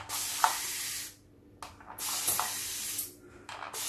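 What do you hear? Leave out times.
Xiaomi plastic water spray bottle misting a mirror.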